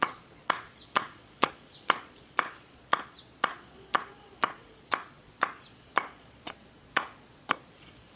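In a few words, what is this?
striking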